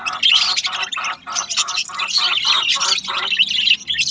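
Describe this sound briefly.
A flock of budgerigars chattering and warbling without a break.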